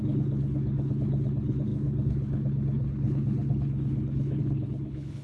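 Ford Mustang Cobra's V8 idling with a steady, rhythmic exhaust rumble, fading out near the end.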